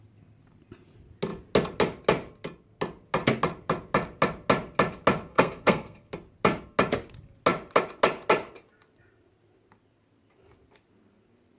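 Hammer striking a flat-blade screwdriver held as a chisel against a motorcycle drive chain link: a steady run of sharp metal-on-metal taps, about three to four a second, starting about a second in and stopping about eight and a half seconds in. The blows are working the chain link loose to cut the chain shorter.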